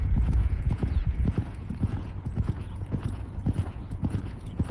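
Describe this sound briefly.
Horse's hoofbeats on soft arena dirt at a lope, a steady run of muffled thuds.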